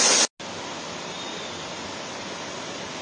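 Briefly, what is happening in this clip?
Waterfall.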